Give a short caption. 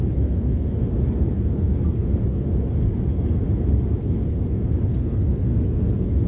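Airliner cabin noise during takeoff and initial climb: the jet engines at takeoff thrust and the rush of the airframe make a loud, steady low rumble.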